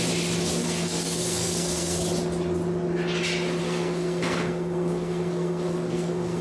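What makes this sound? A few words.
tap water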